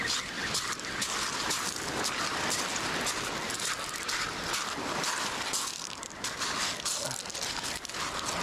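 Sea surf washing over rocks: a loud, steady rushing with crackling.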